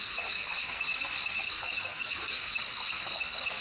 江山樂活, 埔里鎮桃米里 - Frogs chirping and Insects called
Frogs chirping, Insects called, Bird sounds, Dogs barking
Zoom H2n MS+XY
Nantou County, Puli Township, 華龍巷164號, 7 June